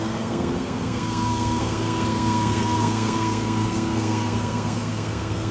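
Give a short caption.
Tracked hydraulic excavator's diesel engine running under load while digging, its note stepping up and down as the hydraulics work, with a whine that comes and goes.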